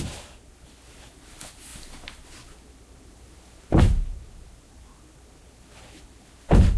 Various impacts of shoulder and back against a wall
Recorded with Zoom H4N pro internal stereo microphones.